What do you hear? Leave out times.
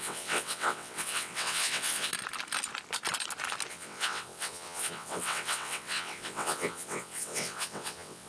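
A person chewing raw cucumber: irregular crunching bites.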